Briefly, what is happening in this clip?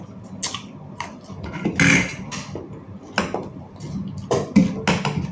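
Close-up eating sounds of a man eating rice and sardines by hand: irregular mouth smacks and chewing clicks.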